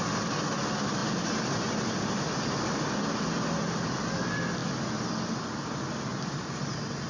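Steady forest ambience: a continuous high hiss that slowly fades, with a faint short high note about halfway through.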